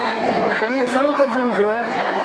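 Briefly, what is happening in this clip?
Crowd chatter in a large hall: many voices talking over one another in a steady, continuous babble.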